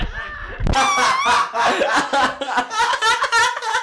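A man's voice making loud, rapid vocal noises: a rhythmic string of short, high whoops, about three a second, starting about a second in.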